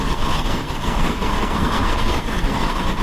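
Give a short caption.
Roller-skate wheels rolling on an asphalt path, a steady rolling rumble that swells and fades, with wind buffeting the microphone.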